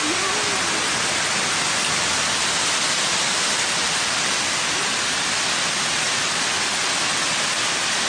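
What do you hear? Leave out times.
Steady loud rush of a flash flood torrent and heavy rain, floodwater pouring down a street.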